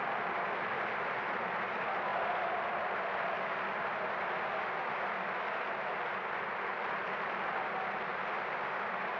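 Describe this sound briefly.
Opera house audience applauding in a long, steady ovation on an old live recording.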